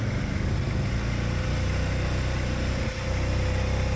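Honda Rubicon 520 ATV's single-cylinder engine running steadily while the machine plows light snow, with a faint whine that comes in about one and a half seconds in and creeps up a little in pitch.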